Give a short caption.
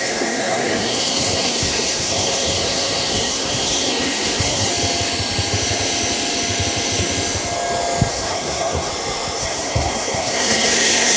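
Handheld hot-air plastic welder's blower running steadily, a hiss of hot air with a faint motor whine, as it heat-welds a TPO flashing strip seam. The hiss rises and eases a little several times.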